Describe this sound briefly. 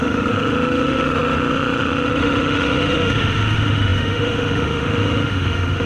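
Yamaha TT350 dirt bike's four-stroke single-cylinder engine running under way.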